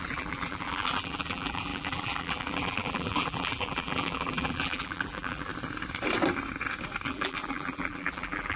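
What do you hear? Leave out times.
Stainless-steel stovetop moka pot on a gas burner, sputtering and gurgling with scattered sharp pops as the boiling water forces coffee up into the top chamber.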